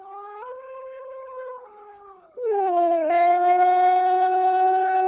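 Husky howling. A quieter howl, which is the husky video playing on the phone, wavers and slides down. About two and a half seconds in, the husky lying by the phone joins with a much louder, long, steady howl.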